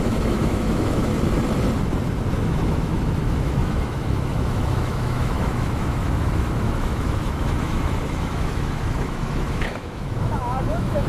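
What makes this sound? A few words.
motorcycle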